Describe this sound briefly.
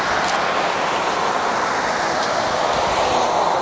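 Boeing 737 airliner on final approach with its landing gear down, its jet engines giving a steady roar heard from behind, mixed with some wind buffeting on the microphone.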